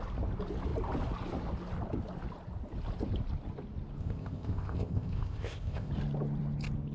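Wind buffeting the microphone with water slapping against a plastic kayak hull, a steady low rumble. A faint low hum comes in during the second half, and two sharp clicks sound near the end.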